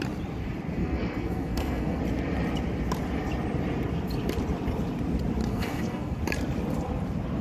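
Tennis rally on a hard court: sharp racket strikes on the ball and ball bounces, about one every second or so, over a steady low rumble.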